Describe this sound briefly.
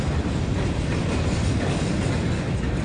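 Freight train of covered hopper cars rolling past close by: a loud, steady rumble of steel wheels on the rails.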